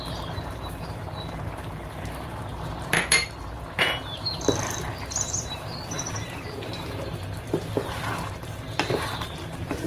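Chickpea curry simmering and bubbling in a frying pan while a wooden spatula stirs it. The spatula knocks sharply against the pan a few times.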